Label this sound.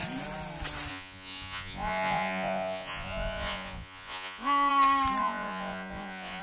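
sheep and goats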